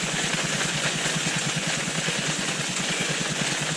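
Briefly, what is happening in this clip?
Camp stove burner running steadily under a pot of water heating for coffee.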